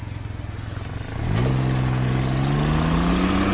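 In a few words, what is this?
vehicle engine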